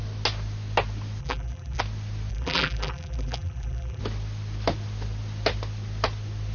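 A run of light ticks or taps about twice a second, slightly uneven, over a steady low hum.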